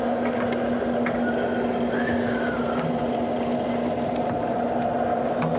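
Steady hum of spacecraft cabin ventilation fans inside the Soyuz, a constant low tone under an even whir. A few faint clicks of handling are heard over it.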